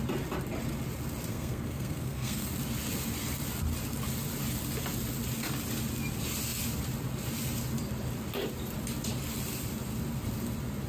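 Gas wok burner running with a steady low rumble under a wok of simmering sauce. There is a dull thump about a third of the way in, and a ladle knocks against the steel wok about three quarters of the way through.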